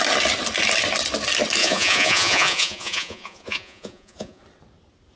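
Tumbled agates clattering together in a dense rattle as they are poured out of the tumbler barrel, thinning to a few last clicks after about three seconds.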